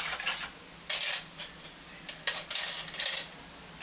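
Disposable plastic forks clattering against each other and against an aluminium soda can as they are dropped in, in about six short bursts.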